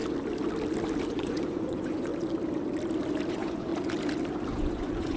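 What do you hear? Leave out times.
A steady low drone with a fainter tone above it that slowly wavers up and down, over a light wash of water noise.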